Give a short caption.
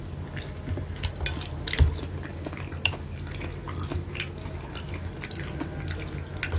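Hard shells of spiced tiger snails giving irregular sharp clicks and taps as they are handled and picked at with the fingers over a bowl of sauce, with occasional wet, saucy sounds and a little chewing. A steady low hum runs underneath.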